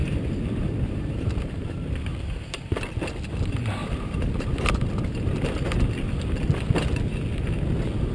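Mountain bike rolling fast down a dirt singletrack: tyres on dirt and wind buffeting the microphone, with a few sharp rattles and knocks from the bike over bumps.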